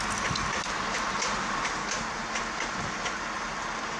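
A steady background hiss with a few faint, irregular clicks and ticks scattered through it. No engine note or voice is present.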